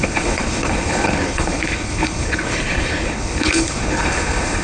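Light, scattered clicks and taps from the Shindaiwa 300S chainsaw's plastic housing as it is handled and worked apart by hand, with two sharper clicks close together a little past halfway.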